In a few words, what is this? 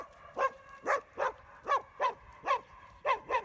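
dog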